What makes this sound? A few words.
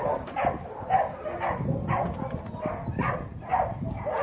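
dog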